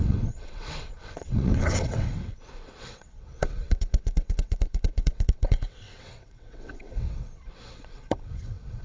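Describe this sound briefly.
Hands rubbing and pressing oiled bare skin on a man's chest and shoulders: wet sliding, scraping sounds with scattered sharp clicks.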